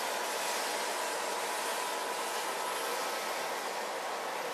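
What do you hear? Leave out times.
O scale model trains running on the layout: a steady, continuous running noise of small electric motors and metal wheels on the track.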